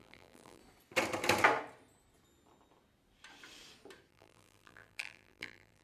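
A brief loud rushing noise a little over half a second in, then quiet room sound with a few light knocks.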